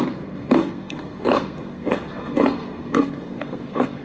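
Close-miked chewing of a crunchy pretzel snack, with a sharp crunch roughly every half second, about seven in all.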